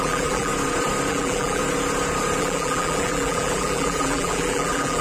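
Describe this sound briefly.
Topshark 18 V cordless impact wrench driving a long screw into a block of pine, its motor running with the impact mechanism hammering steadily.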